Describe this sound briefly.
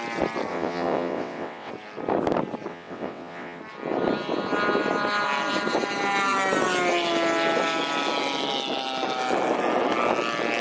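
Giant-scale radio-controled warbird model airplanes, their engines and propellers droning overhead, the pitch bending up and down as they fly past.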